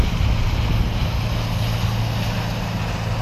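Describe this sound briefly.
Steady low hum of a large container ship's engines as it sails out of the harbour, over a light wind hiss.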